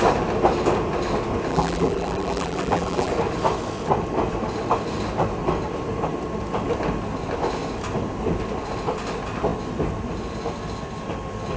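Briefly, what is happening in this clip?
Nagano Electric Railway 3500 series train running, heard inside the car: steady rumble with wheels clicking over rail joints, the running noise getting gradually quieter.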